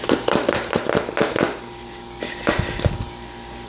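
Frozen banana chunks knocking inside a NutriBullet cup as it is shaken by hand: a fast run of about eight sharp knocks in the first second and a half, then a few scattered knocks. The bananas are frozen too hard to blend, and the shaking loosens the chunks from the blade.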